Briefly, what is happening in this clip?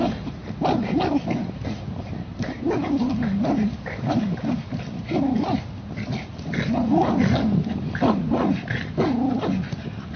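Three Jack Russell terriers growling almost without pause while they pull at the same object in a tug-of-war, the growls rising and falling in irregular bursts.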